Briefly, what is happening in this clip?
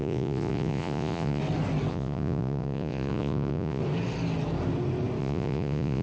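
A field of sprint cars racing around the oval, many V8 engines running loud and continuous together, the pitch rising and falling as cars pass and go through the turns.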